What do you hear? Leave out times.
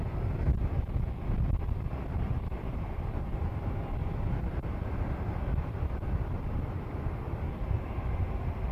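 Wind buffeting the microphone: a heavy, gusting low rumble.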